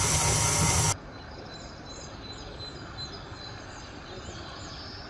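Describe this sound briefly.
Stand mixer motor running steadily as it mixes bread dough, with a strong low hum.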